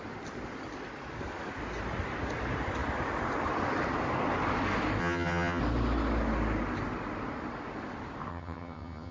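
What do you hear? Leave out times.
Street traffic noise, with one motor vehicle passing.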